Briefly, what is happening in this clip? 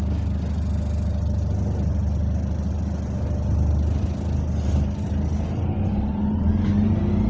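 Bus drivetrain heard from inside the lower deck: a steady low drone while the bus stands.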